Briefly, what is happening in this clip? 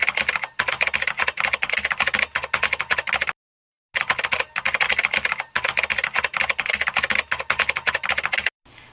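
Rapid typing on a computer keyboard, a dense run of key clicks in three long stretches with brief pauses between them.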